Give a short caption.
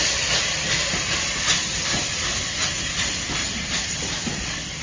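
A steam-hauled train of passenger coaches rolling past, its wheels clicking over the rail joints with a steady rumble.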